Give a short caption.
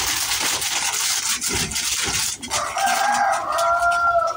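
Plastic sachet strips crinkling and rustling as they are handled, with many small crackles.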